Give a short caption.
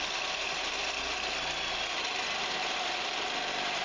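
Corded drill driving a 1¾-inch hole saw in a tube notcher.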